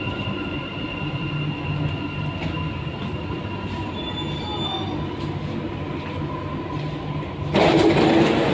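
Dubai Metro train running inside the car with a steady electric whine and rumble, with faint squeals about halfway through. Near the end a sudden loud rush of noise cuts in as the train's doors slide open, fading over the next two seconds.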